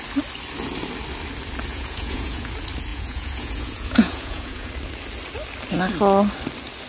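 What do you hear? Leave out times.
Steady patter of light rain falling around a campsite, with scattered small drip ticks.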